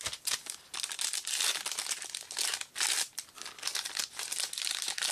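A trading-card pack's foil wrapper crinkling in the hands as it is torn open, in a run of irregular crackles.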